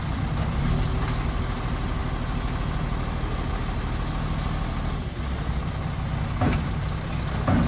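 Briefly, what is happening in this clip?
Mack LE side-loader garbage truck's diesel engine running.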